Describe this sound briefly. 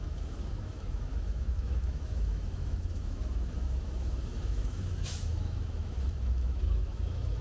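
Steady low wind rumble on the microphone over surf and rain on the beach.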